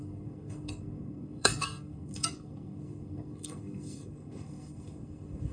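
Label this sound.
cutlery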